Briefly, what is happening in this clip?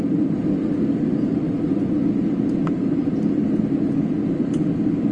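Steady cabin noise of a twin-engine jet airliner descending towards landing: the even, low rumble of the engines and the airflow past the fuselage, heard from a window seat beside the engine.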